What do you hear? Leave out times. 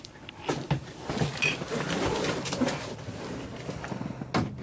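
Scattered knocks, clicks and rustling handling sounds as someone moves through a bus cabin.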